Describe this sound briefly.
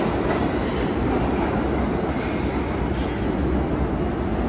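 R62A subway train running past on the rails: a steady loud rumble of wheels on track with rail-joint clatter and faint high wheel squeal.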